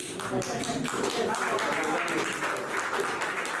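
Scattered hand clapping from a small audience, a run of quick irregular claps, over chatter and voices.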